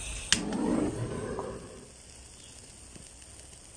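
A sharp click about half a second in, then a second or so of rushing noise as a hand-held gas torch on a gas canister fires up to light kindling in a brick barbecue's firebox. After that, a faint steady hiss.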